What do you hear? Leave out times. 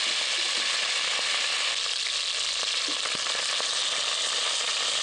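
Cubes of beef searing in a Dutch oven: a steady, even frying sizzle. The meat is fried a small batch at a time so it browns rather than stews.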